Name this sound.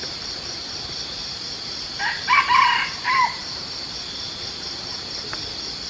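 junglefowl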